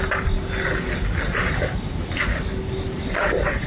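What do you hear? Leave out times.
Cotton rope strands rustling as they are dragged across a floor mat and gathered up by hand.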